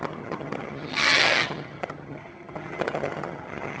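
New Year's Eve fireworks: firecrackers cracking and popping in a dense, irregular crackle, with a loud hissing burst lasting about half a second around a second in.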